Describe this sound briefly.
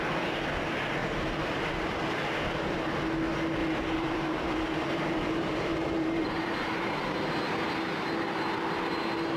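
Airbus A330-200 jet engines running at low taxi thrust.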